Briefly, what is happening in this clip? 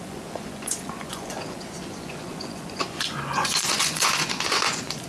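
Person eating crispy lechon kawali (deep-fried pork belly).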